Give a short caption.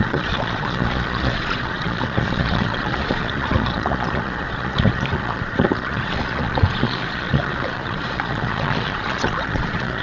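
Water lapping and sloshing against a sailing kayak's hull, with wind on the microphone and scattered sharp knocks.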